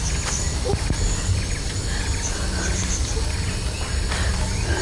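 Forest ambience: faint high chirping from wild creatures over a steady low rumble, with two short low knocks about a second in.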